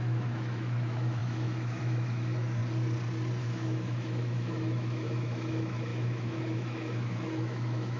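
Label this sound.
washing machine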